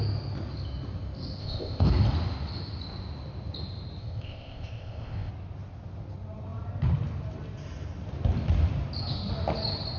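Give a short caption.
A futsal ball being kicked and hitting the court, with about a dozen sharp thuds spread irregularly and a short echo after each under the hall roof. Voices and a few brief high squeaks come in between the thuds.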